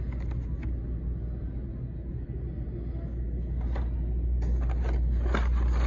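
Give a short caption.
Blister-carded die-cast cars being shuffled in a cardboard case: stiff plastic-and-card packs scraping and rustling against each other and the box in short bursts.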